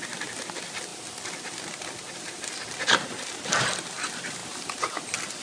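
Goldendoodle breathing and panting faintly, with two short, louder bursts of sound about three and four seconds in.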